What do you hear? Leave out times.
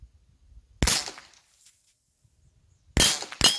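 .22 rifle shots.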